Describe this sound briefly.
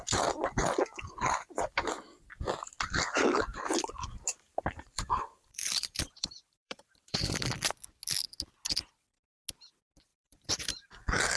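Raw sugarcane being bitten and chewed close to the microphone, its rind stripped off with the teeth.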